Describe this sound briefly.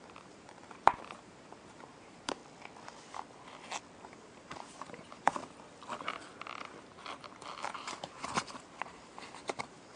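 Handling noise from hands stretching and kneading the soft rubber of a Type A-14 oxygen mask while pressing a microphone into its recess: irregular rubbing, crackling and scattered sharp clicks.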